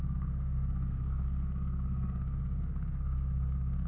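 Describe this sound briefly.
Railroad speeder (track motor car) engine idling steadily while the car stands still on the track.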